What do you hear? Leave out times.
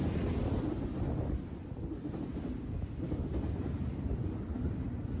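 BNSF double-stack intermodal freight train rolling past close by at speed: a loud, steady rumble of well cars with a dense clickety-clack of wheels over the rails.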